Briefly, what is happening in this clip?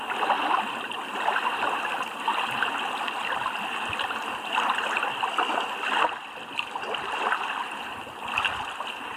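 Small waves lapping and splashing against a rocky lakeshore, a steady flickering wash of water. A few short low rumbles break in now and then.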